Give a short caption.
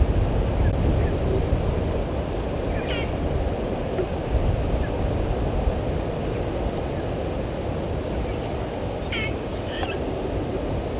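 Bushveld ambience: an insect's continuous high, evenly pulsing trill over a low rumble.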